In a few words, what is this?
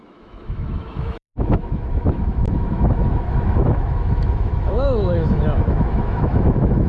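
wind noise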